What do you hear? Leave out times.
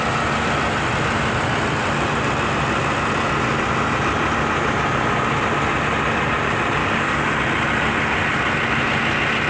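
Scania K320UB city bus running, heard from inside the passenger cabin: a steady drone of engine and running gear with a constant low hum, unchanging throughout.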